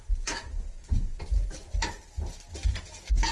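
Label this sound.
stirring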